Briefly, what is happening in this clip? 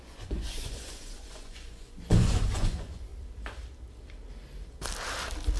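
Plastic bubble wrap crinkling and crackling as wrapped packages are handled, lifted out of a cardboard box of foam packing peanuts and set down on a table with a few dull thumps. The handling comes and goes irregularly, with short pauses between.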